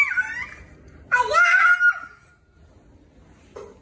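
A young child's voice squealing twice, high-pitched and bending in pitch, each squeal under a second long, in a small room.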